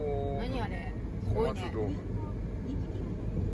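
Steady low road and engine noise inside a moving car's cabin at highway speed, with a person talking over it for the first couple of seconds.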